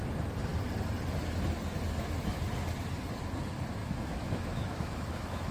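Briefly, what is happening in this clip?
Steady low rumble of street traffic and a city tram running away along its tracks.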